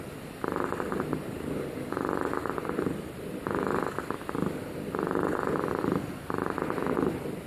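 Domestic cat purring, the purr swelling and fading with each breath, about every second and a half.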